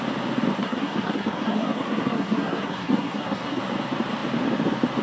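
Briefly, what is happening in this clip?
Cirrus SR20's six-cylinder piston engine and propeller droning steadily in the cabin during the climb.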